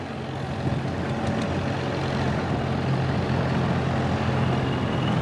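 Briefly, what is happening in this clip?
A long-tail boat's large inboard engine running hard, driving its long propeller shaft.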